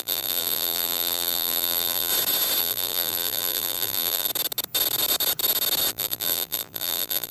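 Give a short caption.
Semi-automatic tie-on face mask machine running: a steady mechanical whir and hiss with constant high-pitched whines.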